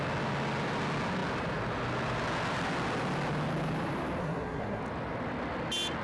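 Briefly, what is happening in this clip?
Heavy articulated lorries' diesel engines running as they pull round a roundabout one after another, the engine notes rising and falling over a steady traffic and tyre noise.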